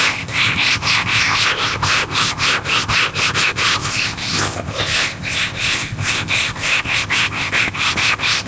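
Sandpaper on a long hand sanding block scraping back and forth over cured body filler on a car's quarter panel, in quick, even strokes about three a second. The filler is being block-sanded to shape.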